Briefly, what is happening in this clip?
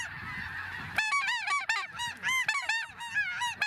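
A large flock of snow geese calling, many overlapping arching honks running on without a break.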